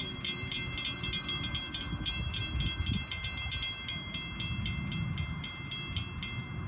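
Railroad crossing warning bells ringing in a fast, even beat, about four strikes a second, while the crossing gates come down. The bells cut off about six and a half seconds in, with the gates lowered. A low rumble runs underneath.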